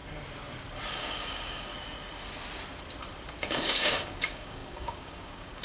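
A person eating curry and rice with a spoon from a plate. A faint scrape of the spoon scooping across the plate, then a short slurp as a spoonful goes into the mouth about three and a half seconds in, with a few small clicks of the spoon against plate or teeth.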